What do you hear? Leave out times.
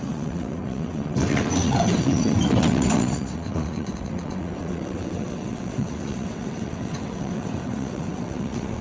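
Steady engine and road drone heard inside a MAZ-105 city bus as it runs.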